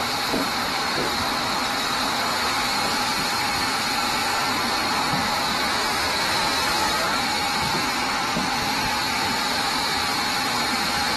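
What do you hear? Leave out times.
Large band saw running loud and steady as it rips small teak logs, a constant high-pitched whine over dense machine noise.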